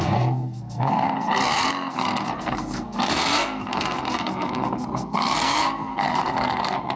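Ford Mustang GT's 5.0-litre V8, fitted with an X-pipe in place of the baffled stock resonator, revved hard three times from idle. Each rev rises and falls in pitch, with a loud exhaust surge at the top.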